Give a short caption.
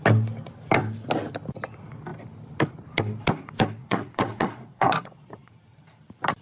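Wooden mallet tapping mortise-and-tenon joints home on wooden table-leg parts, with wooden pieces knocking against each other and the bench.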